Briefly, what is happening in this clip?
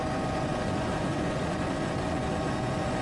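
Helicopter in flight heard from inside the cabin: a steady drone of rotor and engine with a constant whine over it.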